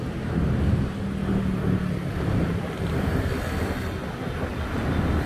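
Wind rushing over the microphone and road noise from a moving bicycle, with a motor vehicle's engine humming steadily alongside from about half a second to three seconds in.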